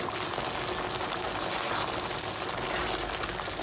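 Creamy tomato gravy with peas and paneer simmering in a frying pan: a steady bubbling with faint scattered crackles.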